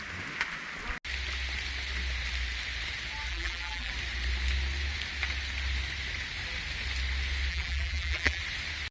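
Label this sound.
rain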